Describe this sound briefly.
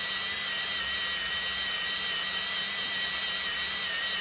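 Cordless drill boring into the cast-iron housing of a Dana 30 differential at slow speed, a steady motor whine that shifts pitch a few times.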